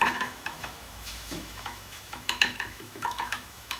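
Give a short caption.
A run of light clicks and taps, a dozen or so, from painting tools and materials being handled at the worktable, over a faint low hum.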